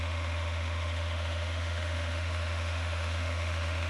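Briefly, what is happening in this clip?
Six-cylinder Martin Diesel Z 8602.12 turbo engine of an Ursus 1634 tractor, with a straight-through stainless-steel exhaust pipe, running steadily under load while pulling a disc harrow.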